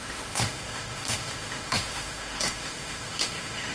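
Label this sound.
hoe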